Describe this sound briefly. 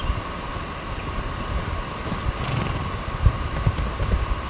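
A horse's hooves thudding on the sand of a round pen as it runs loose around it, an irregular run of muffled low footfalls. A steady thin high hum runs underneath.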